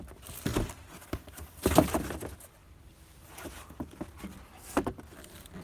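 A cardboard box being handled and turned over on a wooden table: rustling and scraping with a few knocks, the loudest scrape about one and a half seconds in and another about four and a half seconds in.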